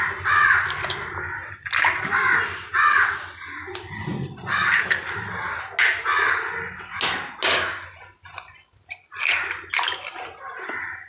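Eggs knocked against the rim of a bowl to crack them: a few sharp knocks, two close together about halfway through and another about two seconds later. Crows caw repeatedly in the background.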